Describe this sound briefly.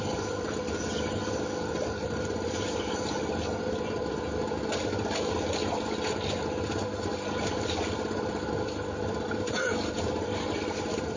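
A steady engine hum runs throughout.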